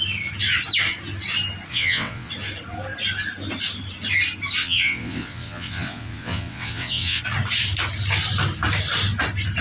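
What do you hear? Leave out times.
Steady high-pitched insect drone with scattered bird chirps, and brief sharp clicks of cats crunching dry kibble.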